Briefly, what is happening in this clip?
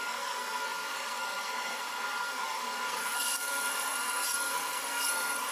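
Table saw running steadily with a constant whine.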